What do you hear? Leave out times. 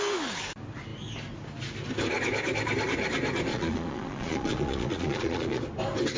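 Power drill spinning a pink mounted grinding stone inside the eye of an old axe head to grind out rust.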